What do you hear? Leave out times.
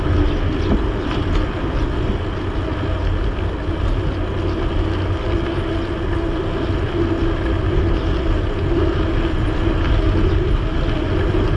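Dahon Mu-D10 folding bike riding along an asphalt bike lane, heard from a GoPro on the bike: steady wind on the microphone and tyre rumble, with a few sharp clicks.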